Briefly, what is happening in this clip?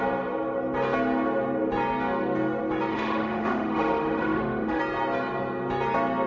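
Church bells swung full-circle, several ringing together from a four-bell peal tuned to a Westminster chord, the largest a bronze bell of about 1.9 tonnes in C♯. The strokes overlap without pause, each one ringing on under the next.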